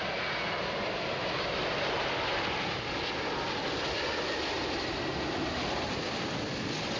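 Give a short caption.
Airbus A380's four Rolls-Royce Trent 900 turbofans on final approach.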